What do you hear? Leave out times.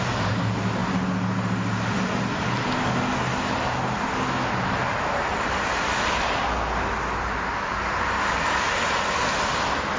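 Steady city road traffic: cars passing with tyre noise and engine hum.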